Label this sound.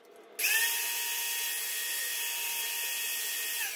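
angle grinder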